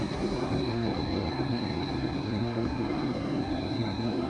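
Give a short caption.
A PVC foam board extrusion line running: a steady mechanical hum and whir with several held low tones and a few light clicks.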